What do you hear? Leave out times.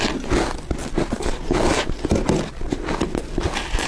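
Close-miked crunching and chewing of a mouthful of shaved ice coated in matcha powder, a dense run of crackling crunches, with the metal spoon scooping ice in the plastic bowl.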